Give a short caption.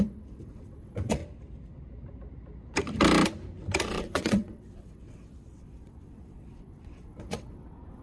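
Yamata FY9300-D4 direct-drive industrial straight-stitch sewing machine stitching through two layers of webbing in several short bursts with sharp clicks between them.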